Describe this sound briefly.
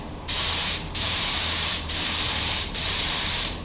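Air spray gun spraying rubber-based contact adhesive.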